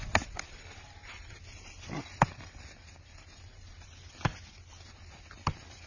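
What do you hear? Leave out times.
Rams sparring on a dirt track.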